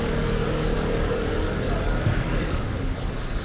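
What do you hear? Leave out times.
Outdoor park ambience.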